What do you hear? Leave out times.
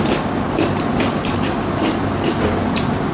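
Close-miked eating sounds: a person chewing raw cucumber.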